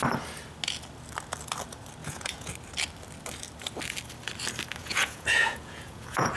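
Brick pavers clicking and scraping as one is pried loose from its bed with a hand tool and others are set down on a stack, with gritty scrapes of sand. A sharper knock comes about six seconds in.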